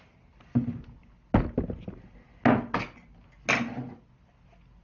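Hard plastic objects knocked down onto a tabletop four times, about a second apart: a cordless drill-driver and the multimeter's parts being set down. The second knock is the deepest thud.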